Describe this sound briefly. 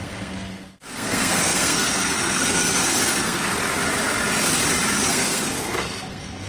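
A machine's steady low hum in short edited clips.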